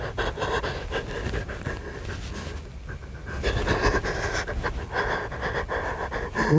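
A person breathing heavily. A short low vocal sound near the end is the loudest moment.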